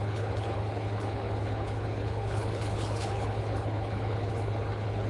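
A steady low machine hum, unchanging throughout. About two to three seconds in there are a few faint clicks and rustles of plastic utensils and food wrappers.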